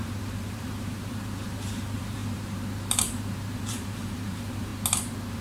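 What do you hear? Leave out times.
Computer keyboard and mouse clicks.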